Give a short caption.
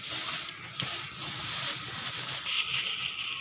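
A hand in a plastic bag kneading and squeezing raw chicken pieces in marinade in a plastic basin, giving an irregular, continuous wet squelching and crinkling.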